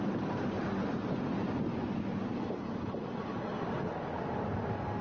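ED75 electric locomotive and its Kaze-kko coaches rolling slowly past, with a steady rumble of wheels on rail. A few sharp wheel clicks come through it in the middle.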